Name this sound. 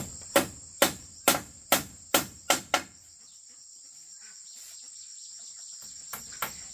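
hammer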